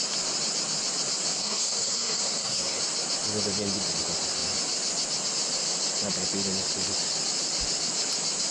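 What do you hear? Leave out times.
Steady, high-pitched chorus of insects buzzing without pause, over the faint rush of a shallow river running over stones.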